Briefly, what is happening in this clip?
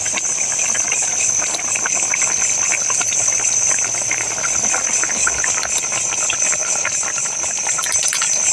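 Crickets chirping in a steady high trill.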